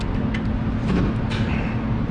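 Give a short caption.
Light metallic clicks and taps as a parking brake cable and its coiled spring guard are handled at a drum brake, with a couple of duller knocks, over a steady low hum of shop background noise.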